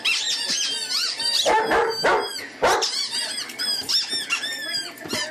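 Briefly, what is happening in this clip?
Squeaky rubber chicken toy squeaking over and over in quick, high-pitched bursts as a dog chews it, with a dog barking a few times.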